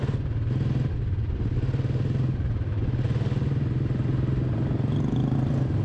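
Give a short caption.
Single-cylinder Briggs & Stratton Animal four-stroke kart engine running hard at racing speed, heard from on board the caged kart, its note wavering slightly as the throttle comes off and back on through the turns.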